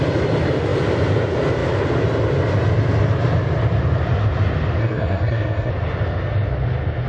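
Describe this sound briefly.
Embraer 190's twin General Electric CF34-10E turbofans at takeoff power during the takeoff roll.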